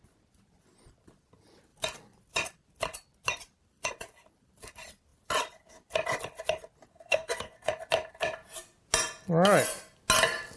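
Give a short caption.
Chef's knife chopping green bell pepper on a marble cutting board: sharp knocks of the blade against the stone in quick runs.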